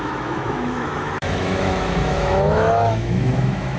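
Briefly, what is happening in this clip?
Supercar engines accelerating hard one after another, the pitch sweeping up through the revs several times, with lower steady engine and traffic noise between the pulls.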